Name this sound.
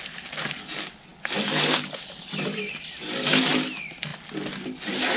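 drawknife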